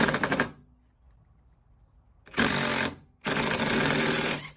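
DeWalt Atomic 20V cordless impact driver hammering as it backs screws out of a scrap-wood block, in three bursts of rapid rattling. The first burst ends just under a second in, and two more follow after a pause, the last lasting over a second.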